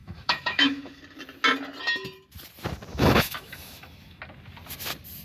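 Metal clinking: two or three sharp strikes of steel on steel in the first two seconds, the second and third ringing briefly. About three seconds in comes a short, louder dull rustling thump.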